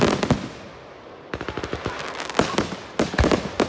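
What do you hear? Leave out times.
Fireworks going off in quick volleys of sharp bangs and crackles.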